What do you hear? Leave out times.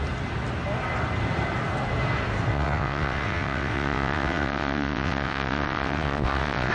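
Jet engine noise from a distant Southwest Airlines Boeing 737 taking off, at takeoff thrust.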